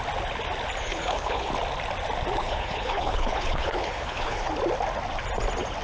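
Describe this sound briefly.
Shallow, clear river water running steadily over and between limestone rocks, a constant rushing trickle.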